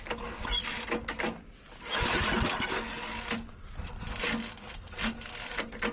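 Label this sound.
recoil starter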